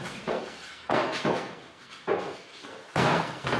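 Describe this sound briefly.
Large mass of bread dough slapped down and pressed onto a metal worktable during hand kneading.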